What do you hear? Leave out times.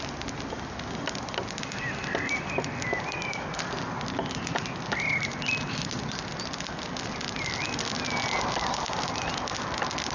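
Small twig fire crackling, with frequent sharp pops throughout.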